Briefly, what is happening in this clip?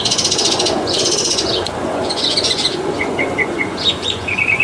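Small songbirds chirping in short repeated series of quick notes, over a low steady background rumble.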